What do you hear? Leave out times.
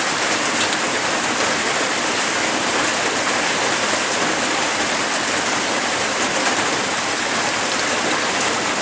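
Heavy rain falling steadily on flooded paddies and standing pond water, an even hiss with scattered drops ticking close by.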